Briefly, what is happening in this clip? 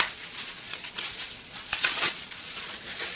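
Plastic bubble wrap crinkling and rustling as it is pulled off a bundle of stepper motors.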